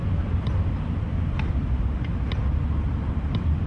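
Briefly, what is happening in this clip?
A football struck back and forth in a rally.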